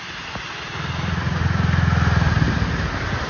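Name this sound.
vehicle engine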